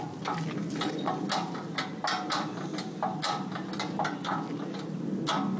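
Irregular metallic clicks and clanks from a hydraulic engine crane being pumped by its handle, lifting an engine out of a car's engine bay.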